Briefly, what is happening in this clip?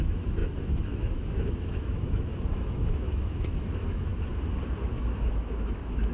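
Wind rumbling steadily on the microphone of a camera carried on a run, with faint footfall ticks underneath.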